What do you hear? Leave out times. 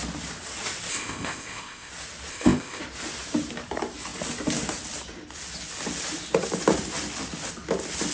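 Clear plastic bag rustling and crinkling as it is pulled off a new drip coffee maker, mixed with irregular knocks and clicks from handling the machine's plastic parts. A few sharp knocks stand out.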